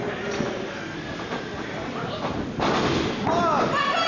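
A loud thud on the wrestling ring's canvas about three seconds in, ringing briefly in the hall, followed by shouts from the crowd.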